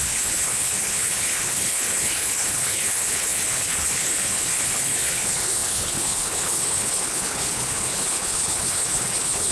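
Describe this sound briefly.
Waterfall pouring over rock ledges into its plunge pool.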